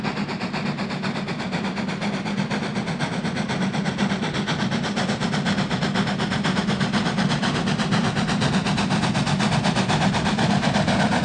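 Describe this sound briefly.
Wooden narrow-gauge passenger coaches rolling past, their wheels clicking over the rail joints.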